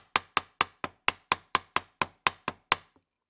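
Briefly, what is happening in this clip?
Small ball-peen hammer tapping the brass pivot pin of a straight razor resting on a steel block, peening the pin over to hold the scales. A quick flurry of taps comes first.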